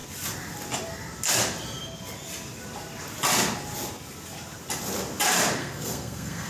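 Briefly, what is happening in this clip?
Steel shovel scraping and turning a gritty sand-and-cement mortar mix on a concrete floor.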